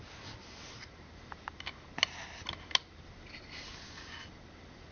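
Light handling noise: a few sharp, light clicks between about one and a half and three seconds in, with soft rustling before and after.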